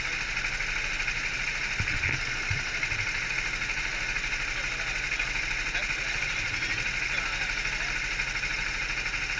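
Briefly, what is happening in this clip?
Go-kart engine running, heard from a camera mounted on the kart itself.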